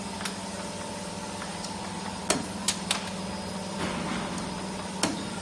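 CNC camless spring forming machine (ST25-10) running, bending small parts from 1.8 mm wire: a steady mechanical hum with sharp, irregular clicks and knocks, about half a dozen, as its tool slides work the wire.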